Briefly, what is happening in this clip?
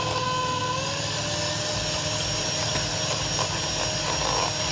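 Electric hand mixer running at high speed, its beaters whipping chilled heavy cream in a bowl.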